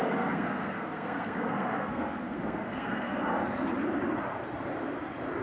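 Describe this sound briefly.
Jet engine noise of two Panavia Tornado jets flying past, each powered by twin RB199 turbofans.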